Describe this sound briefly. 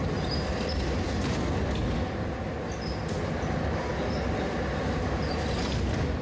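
Ezh-3 metro train standing at the platform with a steady low rumble and a few knocks.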